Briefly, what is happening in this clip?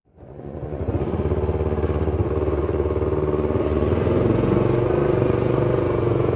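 Motorcycle engine running steadily while being ridden at low speed.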